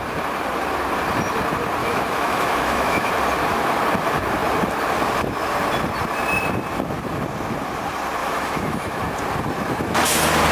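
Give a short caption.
MCW Metrobus double-decker bus's diesel engine running as the bus moves along a street.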